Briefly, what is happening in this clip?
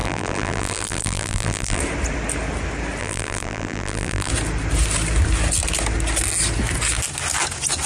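Plastic cling film being pulled off its roll and stretched and smoothed by hand over a sushi rolling mat.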